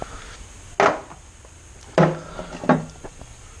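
A few sharp knocks and clunks, about a second apart, as a metal hip flask and small objects are handled and set down on a wooden shelf.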